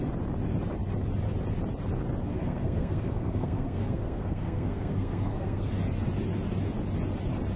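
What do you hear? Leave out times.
An intercity express train passing close alongside, its coaches making a loud, steady rolling rumble on the rails.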